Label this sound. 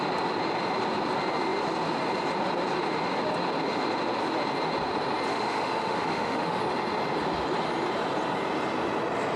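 RC model truck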